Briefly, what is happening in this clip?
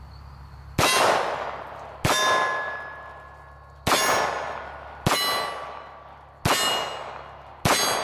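IWI/Umarex UZI semi-automatic pistol in .22LR firing at steel targets.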